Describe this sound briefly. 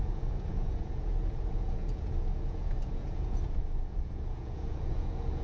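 Loaded goods truck's engine heard from inside the cab, running steadily as it pulls uphill on a rough dirt track, a constant low rumble with light clicks and rattles from the cab as it rides over the ruts.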